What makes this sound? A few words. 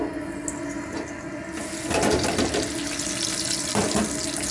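deep fryer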